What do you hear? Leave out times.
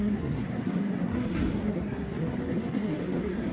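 Moscow metro "Oka" train running between stations: a steady heavy rumble of wheels on rail.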